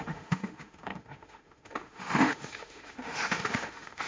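Crushed ice crunching and rattling as it is packed around hilsa fish in a plastic tub, in irregular bursts, the loudest about two and a half seconds in.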